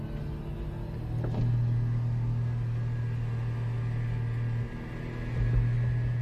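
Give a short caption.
Car engine and tyre noise heard from inside the cabin while driving downhill.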